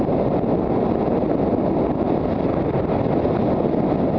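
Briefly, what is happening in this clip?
Loud, steady wind noise buffeting a helmet-mounted action camera's microphone while riding a motorcycle at road speed.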